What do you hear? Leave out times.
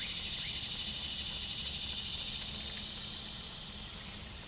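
Steady high insect buzzing.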